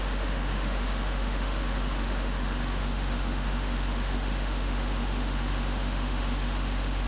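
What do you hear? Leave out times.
Kubota V2203 four-cylinder diesel engine cold-starting on its glow plugs.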